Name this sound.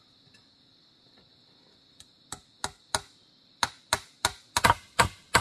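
chopping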